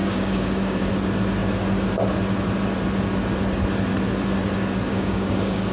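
Steady low machine hum, like a running motor or fan, with a short squeak about one and a half seconds in and a soft knock about three and a half seconds in.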